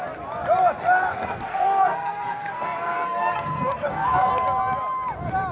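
Many overlapping voices shouting and calling across a soccer pitch during a match, distant and without clear words, some calls drawn out for about a second.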